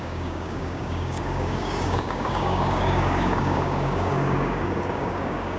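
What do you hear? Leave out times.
Road traffic noise.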